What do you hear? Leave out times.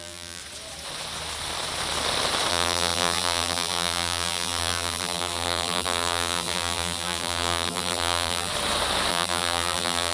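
Heavy rain and traffic on a waterlogged road: a steady hiss of rain and tyre spray mixed with car engines.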